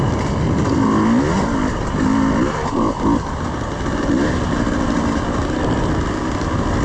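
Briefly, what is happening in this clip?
300cc two-stroke dirt bike engine revving up and down over and over as the bike is ridden along a trail.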